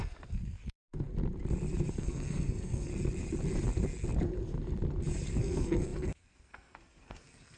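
Mountain bike riding fast on a dirt forest trail. It opens with a close pass-by of tyres on the trail. After a brief cut comes a long stretch of loud wind buffeting on a bike-mounted action camera, mixed with tyre rumble over the ground. This cuts off suddenly about six seconds in to quieter trail sound, which rises again near the end as a bike approaches.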